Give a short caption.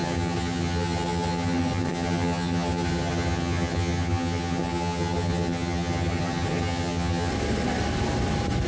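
A parked Boeing 737 airliner's auxiliary power unit running with a steady whine over a constant rushing noise.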